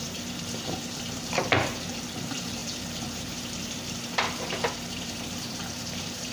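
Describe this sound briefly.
Steady hiss with a low hum under it, broken by a few short knocks and rustles from hands handling bacon and an aluminium foil pan on a stone counter.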